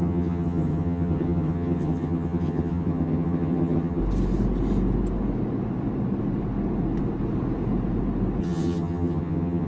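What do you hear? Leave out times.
Steady car road noise heard from inside the cabin while driving: low tyre and engine rumble.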